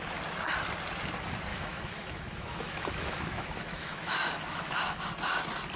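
Wind buffeting the microphone over water lapping against a canoe, with one short splash about a second in and four quick splashes near the end.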